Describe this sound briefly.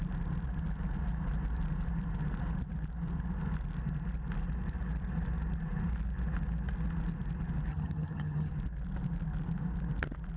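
Steady, loud wind rush and rumble over an action camera's microphone on a road bike moving at about 35 to 40 km/h.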